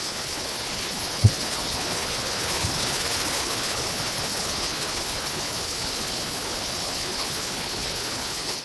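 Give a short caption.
Steady hiss of an electric pedestal fan running close to a computer microphone.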